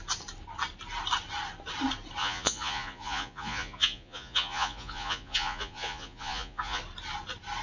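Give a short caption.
Close-up chewing and mouth sounds of a person eating grilled chicken: dense, irregular wet clicks and small crunches.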